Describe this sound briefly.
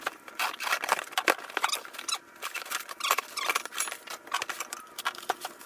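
Cardboard box flaps and plastic-wrapped parts rustling and crinkling as a shipping box is opened and its bagged hardware is taken out: a busy run of irregular light crackles and taps.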